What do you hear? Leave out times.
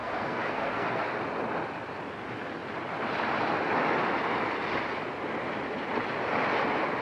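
Sea surf washing up a beach.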